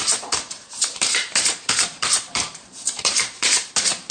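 A tarot deck being shuffled by hand: a quick, even run of card slaps and rustles, about four a second.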